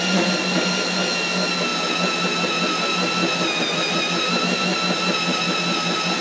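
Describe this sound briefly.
Electric drill turning a Miyanaga Galvawood core bit through stainless steel sheet, a bit not meant for stainless, with a steady motor whine and a high ringing from the cutter biting into the steel. The pitch sags a little as the bit takes load.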